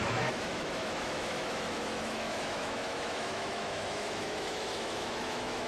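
Classic racing motorcycle engine accelerating through a bend, its pitch rising steadily.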